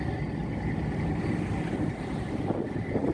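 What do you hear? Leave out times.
A boat's engine running with a steady low hum, heard from on board the moving vessel, over a constant wash of noise.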